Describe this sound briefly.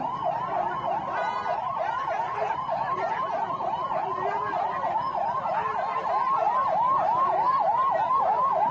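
Emergency-vehicle siren in a fast yelp.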